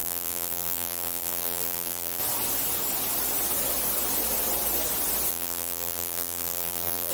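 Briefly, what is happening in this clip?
Steady, unbroken rushing noise, strongest in the high range, like falling or running water or an air system.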